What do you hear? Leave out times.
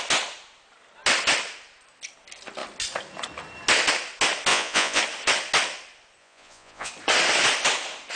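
Handgun fired in rapid strings of shots, runs of two to six sharp cracks close together.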